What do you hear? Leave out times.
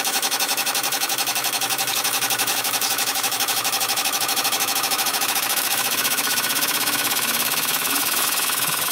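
Baby Lock Enterprise ten-needle embroidery machine satin-stitching letters, its needle bar going in a rapid, even rhythm.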